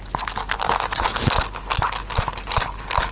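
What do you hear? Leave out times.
Shih Tzu licking up dry kibble from a stainless steel bowl, close-miked at the rim: the tongue laps and the pellets click and rattle against the metal in three bursts with quieter gaps between. The dog swallows the kibble whole without chewing, so there is no real crunching.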